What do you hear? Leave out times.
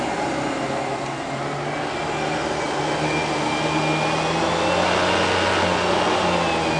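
Kenmore Progressive canister vacuum cleaner (model 116.20712000) running, with its Panasonic-made canister motor and electric power nozzle, as the nozzle is pushed back and forth over carpet.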